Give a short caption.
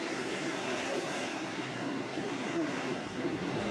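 Freight train of double-stacked intermodal well cars rolling past close by.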